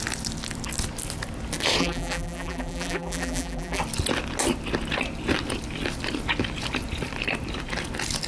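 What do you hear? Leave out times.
Close-miked eating: biting and tearing tender braised beef short rib meat off the bone and chewing it wetly, many small sharp clicks and smacks.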